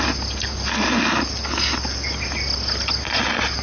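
A person slurping instant noodles in three short noisy slurps, with a few small clicks of chopsticks against the bowl, over a steady high chirring of insects.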